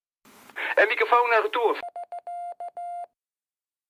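A short voice clip with a thin, radio-like sound, then a single-pitch beep tone keyed on and off in short and long elements, sent like Morse code, ending a little past three seconds in.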